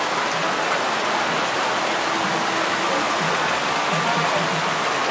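Steady heavy rain falling on ground and plants.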